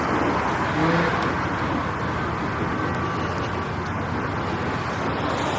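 Steady city street ambience, mainly the noise of road traffic.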